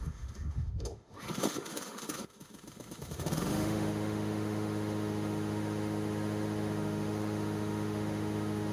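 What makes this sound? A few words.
lawn mower engine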